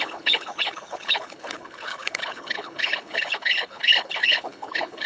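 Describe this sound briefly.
Chukar partridges calling in fast runs of repeated clucking notes.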